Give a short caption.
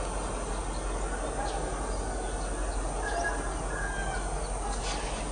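Birds calling with short chirps now and then over a steady low hum and background noise.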